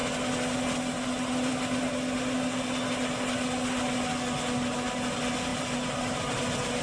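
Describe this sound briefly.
Claas Jaguar 950 forage harvester chopping maize and blowing the silage out of its spout, with a Fendt tractor running alongside. A loud, steady machine drone with a strong hum.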